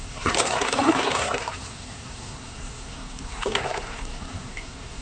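Kayak paddle strokes: water splashing and dribbling off the paddle blade, a longer stroke about half a second in and a shorter one near four seconds, with a low hiss of moving water between.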